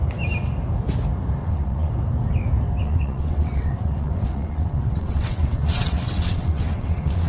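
Outdoor garden ambience: a steady low rumble with a few short bird chirps in the first few seconds and some faint rustling.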